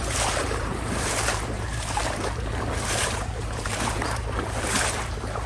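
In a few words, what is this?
water splashing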